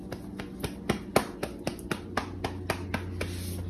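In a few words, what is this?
dog claws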